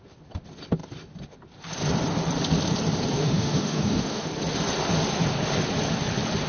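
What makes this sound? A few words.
shower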